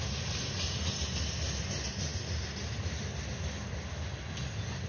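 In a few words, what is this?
freight train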